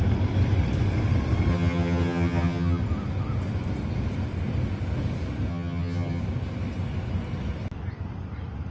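Diesel locomotive's engine rumbling low and steady as it pulls away down the track, slowly fading. A little before the end the sound cuts abruptly to a quieter, thinner background.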